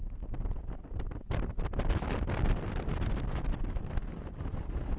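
Wind buffeting the camera's microphone on an exposed hilltop: a loud, gusty rumble that swells in the middle.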